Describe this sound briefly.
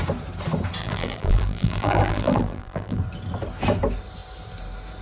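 Knocks and clunks of the plastic housing of an Adey Magnacleanse magnetic filter being handled and worked on by hand.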